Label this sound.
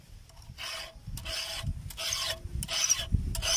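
chainsaw file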